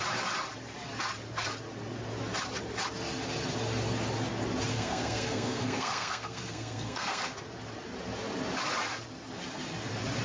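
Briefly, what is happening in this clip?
Kioti RX7320 tractor's diesel engine running steadily, driving a Wallenstein BX62 PTO brush chipper. Repeated crackling and snapping of spruce branches being dragged over the brush pile and fed into the chipper.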